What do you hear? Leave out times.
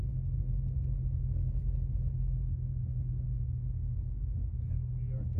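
Steady low rumble of a car's engine and tyres heard from inside the cabin while driving on a snowy road.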